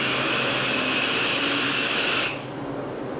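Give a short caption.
Hiss of an e-cigarette being drawn on: a few short hisses.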